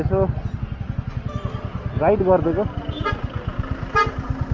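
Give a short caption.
Royal Enfield Bullet's single-cylinder engine running at low speed as the motorcycle crawls through slow street traffic, a steady low beat throughout, with people's voices over it at times.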